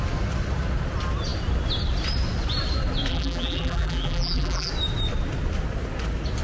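Birds chirping: a run of short, high calls over a steady low rumble of city background noise.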